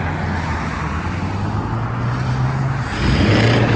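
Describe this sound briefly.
Road traffic: vehicle engines running and passing.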